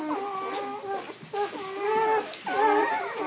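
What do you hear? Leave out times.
A litter of newborn Doberman pinscher puppies squeaking and whimpering, with many short, high cries overlapping one another without pause.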